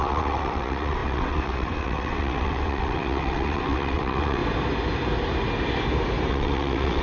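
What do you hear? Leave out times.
Twin-engine jet airliner on final approach.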